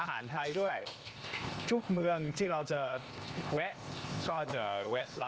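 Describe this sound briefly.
Voices talking throughout, the chatter of people around a busy restaurant counter, over a faint steady low hum.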